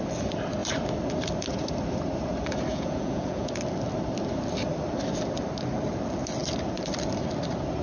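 Garlic cloves being peeled by hand on a wooden cutting board: scattered papery crinkles and small sharp clicks of the dry skins, over a steady background hiss.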